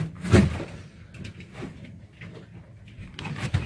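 Small metallic clicks and knocks of hands working the injector fuel-pipe fittings on a stopped diesel boat engine. There is one stronger clunk about half a second in, and a quick cluster of light clicks near the end.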